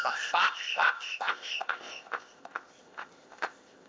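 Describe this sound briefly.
A man laughing hysterically. It starts with a high, wavering squeal.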